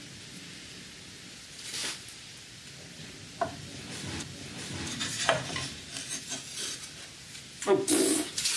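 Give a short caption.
Small plywood pieces being handled, glued and pressed into place.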